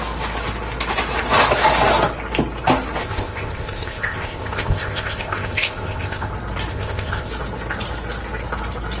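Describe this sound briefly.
A pot simmering on the stove, a faint steady bubbling hiss. Over it come light kitchen handling sounds.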